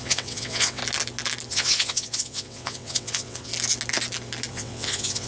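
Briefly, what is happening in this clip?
Foil Pokémon booster-pack wrapper crinkling and tearing as it is peeled open by hand. It makes a dense run of sharp crackles.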